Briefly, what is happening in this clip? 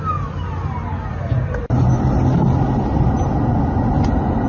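Several emergency vehicle sirens wailing and overlapping, each rising and falling in pitch.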